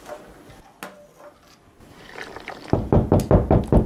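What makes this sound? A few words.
knocking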